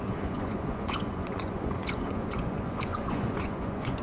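A person chewing a mouthful of deep-fried guiling (tortoise) jelly with a crisp fried crust: small, irregular crunches every second or so.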